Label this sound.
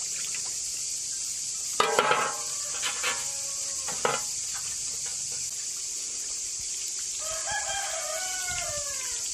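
rooster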